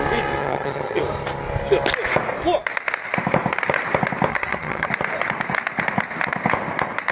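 Voices for the first few seconds, then from about three seconds in a long, rapid run of sharp cracks, several a second, that stops just before the end: gunfire during a drone attack.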